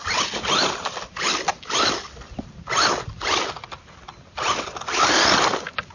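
WLtoys A959-B electric RC buggy's motor whining in repeated short throttle bursts, the pitch rising and falling with each one, with one longer full-throttle run about four and a half seconds in.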